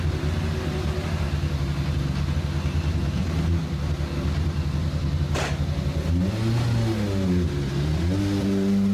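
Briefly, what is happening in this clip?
Formula 3 car's Mercedes-HWA two-litre four-cylinder engine idling, with several short throttle blips.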